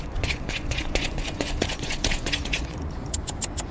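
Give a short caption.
A fishing reel being cranked to retrieve an ultralight jig, its mechanism giving quick rapid clicks.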